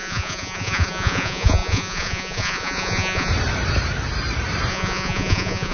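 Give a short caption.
Large circling flock of corvids calling at once: a dense, continuous chatter of overlapping caws.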